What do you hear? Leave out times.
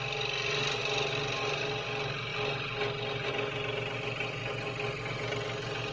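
Scroll saw running, its blade cutting steadily through a wooden board as the workpiece is turned gently round to follow the line.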